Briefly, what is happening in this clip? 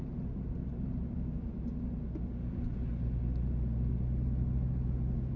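Nissan Patrol Y60 driving: a steady engine drone with road noise.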